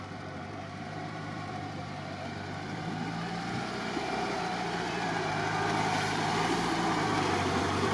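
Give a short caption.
UAZ off-roader's engine running at low, steady revs as it crawls along a muddy track, growing steadily louder as it approaches and passes close by.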